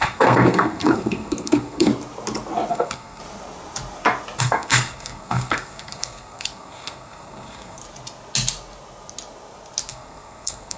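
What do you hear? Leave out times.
Plastic K'nex pieces clicking and rattling as they are handled and snapped together.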